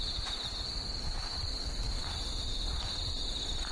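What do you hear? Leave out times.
Night insects chirping in a steady high chorus.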